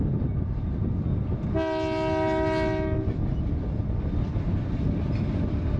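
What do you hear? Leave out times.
Canadian Pacific GE AC4400CW diesel locomotives rumbling past at speed.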